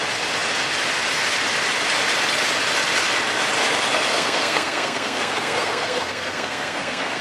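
Double-stack container well cars of a Florida East Coast Railway intermodal freight train rolling past, a steady noise of steel wheels running on the rails, a little louder mid-way through.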